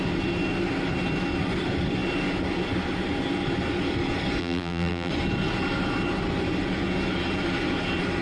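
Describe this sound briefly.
Steady jet-engine noise: a continuous rumbling roar with a high whine and a lower tone held over it, swelling slightly a few times.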